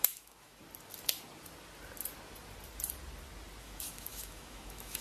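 A Coca-Cola bottle's plastic ribbon wrapper being peeled and torn by hand along its perforated strip: quiet, scattered crackles and ticks of the plastic film.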